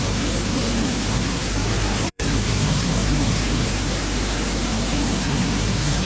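Steady hiss with a low electrical hum, the noise floor of an old videotape recording with no programme sound. The audio drops out for an instant twice, about two seconds in and near the end.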